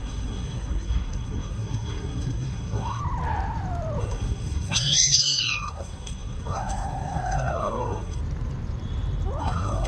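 Kitten meowing four times, each call rising and then falling, the second the highest and loudest, over a steady low background rumble.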